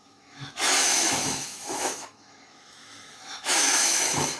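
A child blowing hard at birthday candles: two long puffs of breath, the first about a second in and lasting about a second and a half, the second near the end and about a second long.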